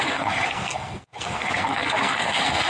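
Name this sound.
water splashing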